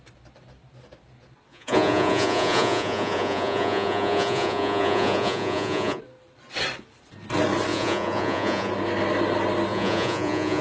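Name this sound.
drill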